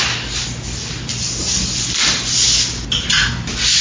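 Rubbing and handling noises as objects are moved about, with a few short, sharp clatters from about two seconds in.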